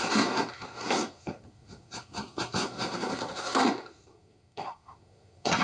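Small cardboard box being handled and pried open by hand: a run of scratching and rubbing of cardboard, loudest about three and a half seconds in.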